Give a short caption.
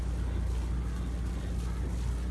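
A boat's engine running steadily under way, a constant low hum, with wind and rushing water over it.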